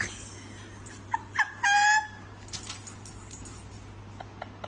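A puppy's high-pitched cries: two short yelps about one and a half seconds in, then a longer, louder squeal just after, over a faint steady low hum.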